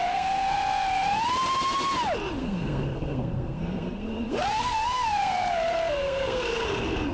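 FPV quadcopter's DYS 2206 brushless motors and propellers whining, the pitch following the throttle. The high whine drops low for about two seconds as the throttle is cut, about two seconds in. It then snaps back up and slowly sinks in pitch toward the end.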